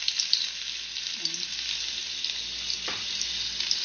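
Minced garlic sautéing in hot oil in a frying pan: a steady sizzle with small crackles and pops, and one sharper click about three seconds in.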